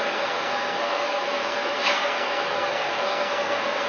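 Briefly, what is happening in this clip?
Extractor fan running steadily: an even rushing of air with a steady two-note hum.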